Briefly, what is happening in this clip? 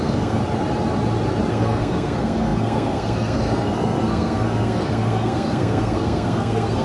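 JR East E233-1000 series electric train standing at the platform, its onboard equipment giving a steady low hum.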